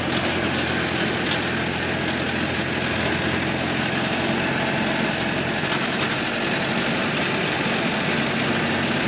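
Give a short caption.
Tractor engine running steadily.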